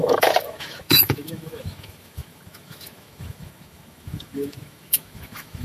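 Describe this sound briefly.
Hands handling a car's loose wiring and plastic wire connectors: scattered clicks and rustling.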